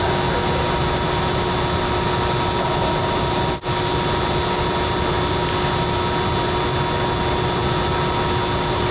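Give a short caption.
A steady rushing noise with a constant hum, like a large ventilation blower running.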